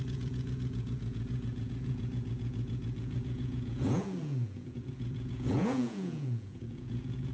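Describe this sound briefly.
1994 Suzuki GSX-R750 inline-four engine, on newly fitted ignition coils, idling through an aftermarket slip-on silencer.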